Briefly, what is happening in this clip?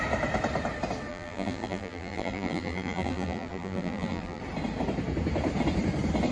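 JR Freight container train hauled by an EF210 electric locomotive passing through at speed, its wheels clacking rhythmically over the rail joints.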